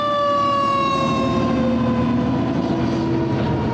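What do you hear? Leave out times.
Fire truck siren winding down, its pitch falling slowly and steadily.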